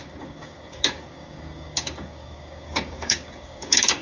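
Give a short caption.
Ratcheting wrench clicking as it turns the 18 mm nut on a sway bar end link's lower stud. A quick run of clicks comes first.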